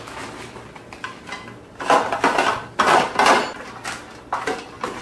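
Plastic bag of shredded coleslaw crinkling and rustling as it is handled and shaken out over bowls. Two louder bursts of rustling come about two and three seconds in.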